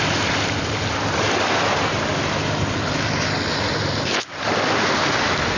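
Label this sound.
surf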